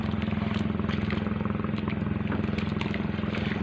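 A small engine running steadily, a low even drone, with a few faint clicks over it.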